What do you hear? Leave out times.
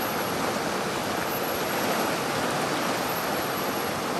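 White-water river rapids rushing steadily over rocks, close by.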